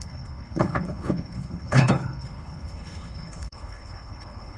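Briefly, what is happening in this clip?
Several bouts of metal clanking and knocking at a charcoal barrel grill as the coals are dumped and the grill is worked. Behind them runs the steady high chirring of crickets.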